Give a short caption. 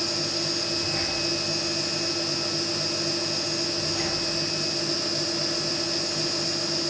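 CNC milling machine spindle running with a steady high whine while an end mill cuts aluminium under flood coolant spray.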